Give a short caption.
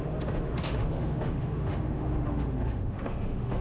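Steady drone of a commercial longliner's machinery while the gear is hauled, its low tone stepping up and down in pitch a few times, with scattered sharp clicks and knocks of gear against the rail.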